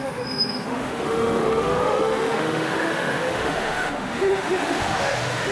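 A motor vehicle going by on the street, its engine loudest from about a half to three and a half seconds in and then fading, with nearby voices.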